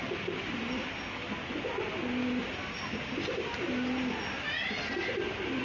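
Domestic pigeons cooing: low, throaty coos in repeated bouts. A short run of high chirps from a small bird comes in about five seconds in.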